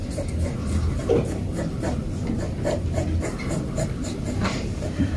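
Pencil drawing on paper: a series of faint scratching strokes of graphite as lines are ruled along the figure.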